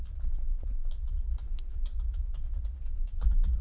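Typing on a computer keyboard: a quick, uneven run of key clicks as a web address is entered.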